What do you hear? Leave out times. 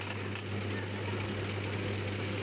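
Diesel injection pump test bench running steadily, its drive spinning an inline diesel injection pump that pumps test oil through the delivery lines into the measuring glasses: an even, unchanging hum.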